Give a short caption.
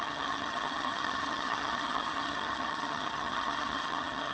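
Homemade belt grinder's electric motor and sanding belt running steadily, a constant hum with a few fixed tones.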